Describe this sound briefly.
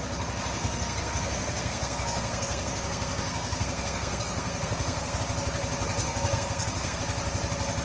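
Engine-driven power rice thresher running steadily while threshing, its engine and spinning drum giving a continuous, even mechanical hum.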